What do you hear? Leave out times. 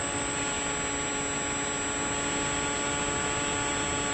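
Electric pusher motor and propeller of a Bixler 3 foam model plane, heard from the onboard camera in flight as a steady buzzing whine over wind rush.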